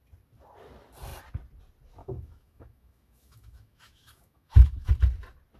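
Footsteps and a jacket rustling, then a heavy wooden plank door pulled shut with a few loud low thumps a little past halfway.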